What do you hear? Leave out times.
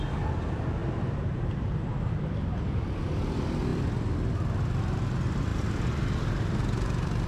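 Busy street ambience.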